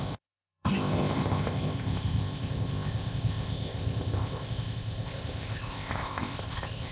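Steady outdoor insect chorus with a continuous high-pitched drone. The sound cuts out completely for a moment about half a second in.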